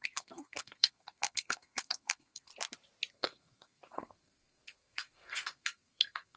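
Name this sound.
chewing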